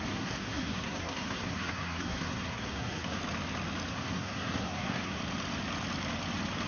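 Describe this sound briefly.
Wright R-2600 twin-row radial engines of a B-25J bomber idling steadily with propellers turning.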